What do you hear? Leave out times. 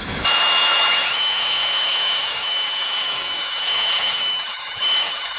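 Router in a router table running with a steady high-pitched whine while the edge of a wooden canoe paddle shaft is routed.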